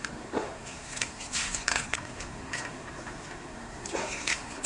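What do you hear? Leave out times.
Glossy paper pages of a comic book turned by hand, one after another: irregular crisp rustles and crackles of the paper, with a few sharper snaps.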